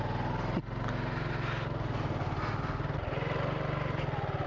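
Motorcycle engine running at low speed as the bike pulls away, its firing pulses steady. There is a brief dip about half a second in, and a slowly falling tone near the end.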